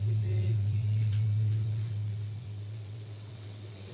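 Electric guitar through an amplifier holding a low, steady note that slowly fades away over the last couple of seconds.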